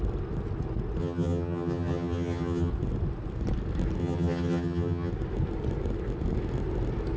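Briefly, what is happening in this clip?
Wind rumbling on an action camera's microphone and road noise while riding a VanMoof S3 electric bike.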